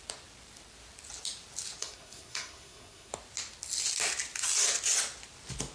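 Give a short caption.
Masking tape being picked at and peeled off cardboard by hand.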